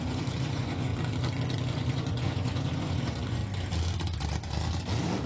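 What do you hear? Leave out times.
Big-cam 426 Hemi V8 of a 1968 Dodge Dart drag car running at a lumpy idle while the car creeps along.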